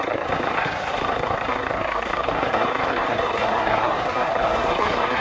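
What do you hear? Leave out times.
Eurocopter EC135T2+ helicopter lifting off and hovering low, its twin turbine engines, main rotor and Fenestron shrouded tail rotor running.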